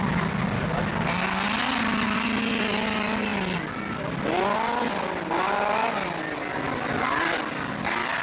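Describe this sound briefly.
Several autocross race cars' engines revving at high revs, their pitches rising and falling and overlapping as the cars accelerate, shift and pass around the dirt track.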